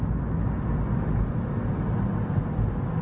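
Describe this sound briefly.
Road and engine noise inside a moving car: a steady low rumble of tyres and engine.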